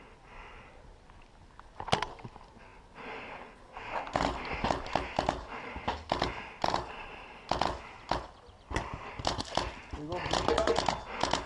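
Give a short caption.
Paintball markers firing.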